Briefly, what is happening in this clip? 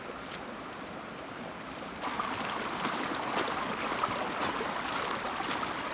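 A small forest stream trickling and gurgling steadily.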